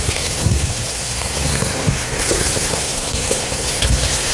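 Pupusas frying in shallow hot oil in a frying pan: a steady sizzle with scattered small crackles and pops. The sizzle picks up a little about halfway through as a second cake is laid into the oil.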